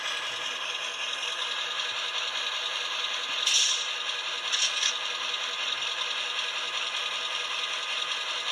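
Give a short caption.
The sound decoder in an N scale EMD SD7 is playing an EMD 16-cylinder 567C two-stroke diesel prime mover through a tiny 8x12 mm speaker as the model runs along the track.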